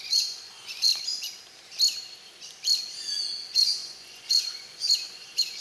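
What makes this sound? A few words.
bird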